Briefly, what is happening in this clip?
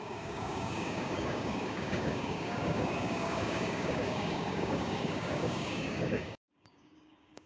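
Electric multiple unit passing close at speed.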